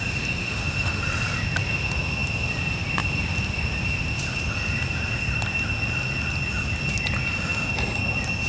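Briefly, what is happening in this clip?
A steady, unbroken high-pitched insect drone over a wood fire crackling softly.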